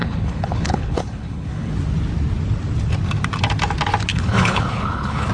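Clear plastic clamshell container being handled and snapped open, giving sharp clicks and plastic crackling about three to five seconds in, over a steady low rumble of wind on the microphone.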